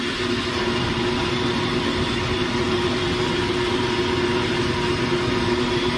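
Commercial stainless-steel juice blender motor running steadily at a constant pitch, blending pineapple pieces with water and sugar.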